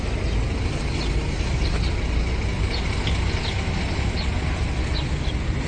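Steady outdoor city traffic rumble, with faint short high chirps scattered through it.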